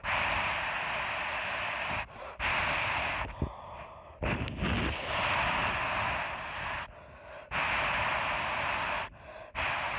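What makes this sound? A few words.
breath hiss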